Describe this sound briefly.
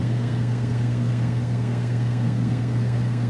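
A steady low hum over a faint hiss, unchanging throughout.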